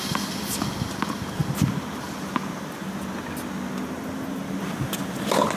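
Tennis ball struck by a racket once near the end, a single sharp pop, with a few light steps and scuffs on the hard court before it.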